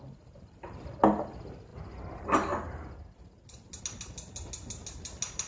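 Small hot sauce bottle being shaken and tapped over a spoon to get the sauce out: a rapid, even run of light clicks, about six a second, starting a little past halfway. Two soft rustles come before it.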